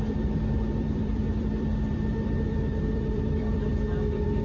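Cabin noise of a Kawasaki Heavy Industries C151 MRT train running between stations: a steady rumble of the wheels on the track with a steady hum, and a fainter tone that sinks slightly in pitch in the second half.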